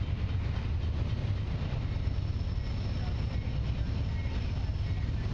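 Diesel freight locomotives of a Canadian Pacific train approaching under power: a steady, heavy low engine rumble.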